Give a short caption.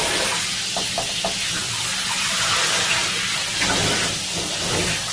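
Water spraying steadily from a handheld shower head as a wet dog is rinsed off in a bathtub, a hissing spray splashing on fur and into the tub water.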